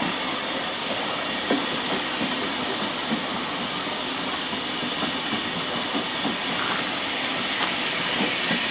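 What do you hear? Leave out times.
SBB intercity passenger coaches rolling past on the rails: a steady rumble and hiss of wheels on track with clickety-clack over the rail joints.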